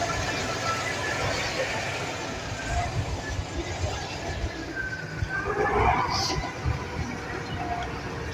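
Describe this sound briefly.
Diesel engine of a Ural army truck running as the truck drives slowly past at close range.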